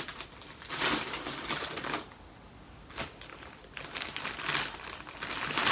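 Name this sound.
plastic bag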